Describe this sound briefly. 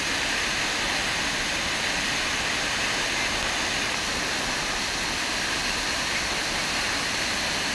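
Iguazu Falls at close range: a loud, steady rush of heavy falling water and spray.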